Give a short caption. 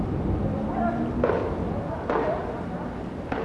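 Voices of people talking, broken up and not close, with a few sharp knocks or clicks scattered among them.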